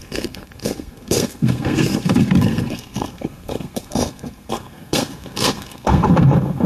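Footsteps crunching on loose gravel, with a hollow plastic storage tote carried and set down on the gravel. The loudest sound is a clatter and rustle near the end.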